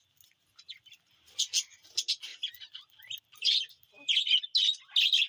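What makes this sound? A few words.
budgerigar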